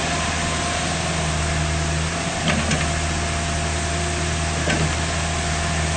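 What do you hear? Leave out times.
CAT 305.5E2 mini excavator's diesel engine running steadily while the machine swings and digs, with a thin steady whine above the engine hum.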